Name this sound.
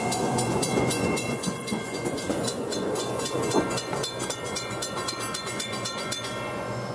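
passenger train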